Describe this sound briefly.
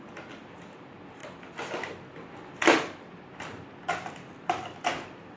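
Hard plastic parts of a Nerf Zombie Strike Scravenger blaster being handled and fitted together: scattered clicks and knocks.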